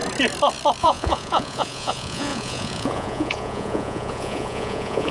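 Outboard motor running steadily at trolling speed with water washing along the hull. Near the start, a quick run of short squeaky sounds, about five a second.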